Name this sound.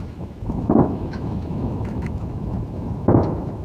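fireworks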